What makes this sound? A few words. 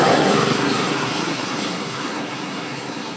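engine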